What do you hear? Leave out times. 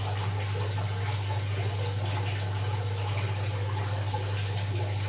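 Tap water from a hose pouring through a colander into an aquarium, a steady splashing rush, over a constant low hum.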